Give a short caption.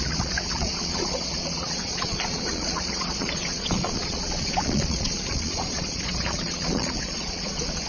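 Water splashing and lapping against a small sit-on-top kayak as it moves across a lake, with irregular small splashes, over a constant high-pitched buzz of cicadas.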